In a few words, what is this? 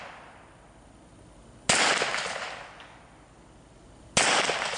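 gunshot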